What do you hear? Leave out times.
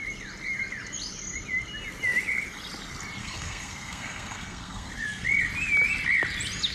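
Several birds chirping and calling in quick, short notes, often overlapping, over a steady background hiss.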